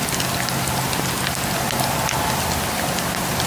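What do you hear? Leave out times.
Wood campfire burning, a steady low hiss with scattered sharp crackles and pops.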